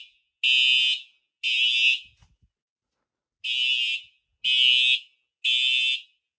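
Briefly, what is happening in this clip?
Simplex 4903-series TrueAlert horn-strobes sounding together in a temporal-three pattern.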